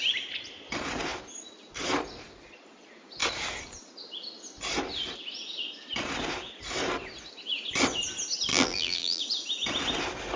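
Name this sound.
trowel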